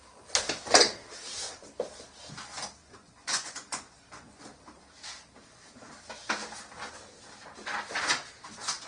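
Handling noises as someone rummages: scattered rustles, clicks and knocks, the loudest a knock about half a second in.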